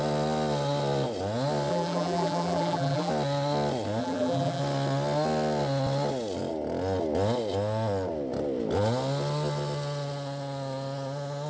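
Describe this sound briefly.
Petrol chainsaw cutting through a mahogany log at high revs.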